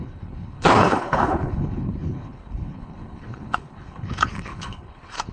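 A single shot from a Mosin-Nagant bolt-action rifle in 7.62×54mmR about a second in, its report dying away over about a second. A few faint sharp clicks follow a few seconds later.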